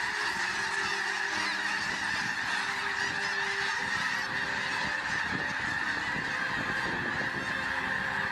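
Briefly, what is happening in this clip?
A large flock of snow geese in flight, hundreds of birds honking at once in a dense, steady chorus.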